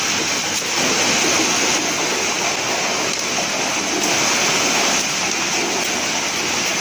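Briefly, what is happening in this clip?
Steady noise of a potato chip processing line running, its conveyors and motors going together with no pauses.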